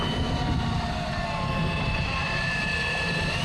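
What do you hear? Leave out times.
Electric fishing reel's motor whining steadily as it winds the line in, its pitch wavering briefly a few times as the load changes, over a constant low rumble.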